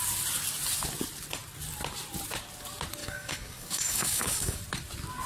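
Repeated sharp knocks, about two a second, of stones being struck and worked loose from rocky soil.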